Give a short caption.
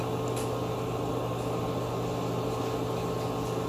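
Room tone: a steady low electrical hum over a faint hiss.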